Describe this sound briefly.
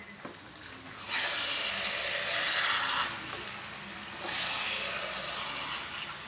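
Lapsi (hog plum) pickle with sugar sizzling in a hot wok, hissing up in three surges as it is turned over with a wooden spatula.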